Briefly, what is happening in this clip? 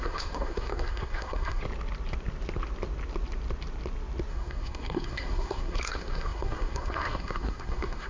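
A person biting and chewing colourful jelly.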